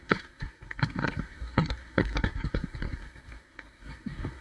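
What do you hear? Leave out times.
Irregular knocks and thumps over a low rumble, picked up by a camera riding on an inflatable raft on a fast river.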